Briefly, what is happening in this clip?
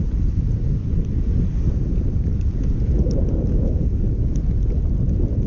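Wind buffeting a GoPro 5 action camera's microphone while skiing downhill, a loud low rumble.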